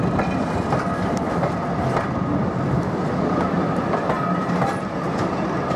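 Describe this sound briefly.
Heritage passenger coaches rolling slowly past, wheels clacking irregularly over rail joints with a thin wheel squeal now and then.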